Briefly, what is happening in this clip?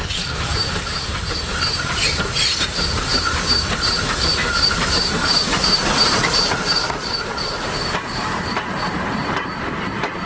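Small industrial tank steam locomotive hauling a train of coal wagons passing close by, with wheels clicking over the rail joints as the wagons roll past.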